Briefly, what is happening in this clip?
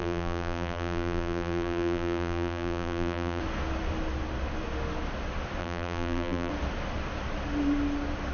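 Yurikamome rubber-tyred automated guideway train running on its elevated track, heard from inside the car.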